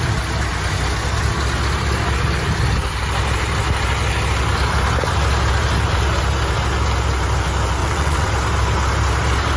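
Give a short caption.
Scania R730 heavy-haulage tractor unit's V8 diesel engine running steadily and deep as the truck pulls a heavy trailer load slowly forward.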